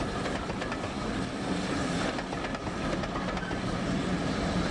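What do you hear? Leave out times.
Steam-hauled passenger train running past, a steady rumble and clatter of coaches on the rails.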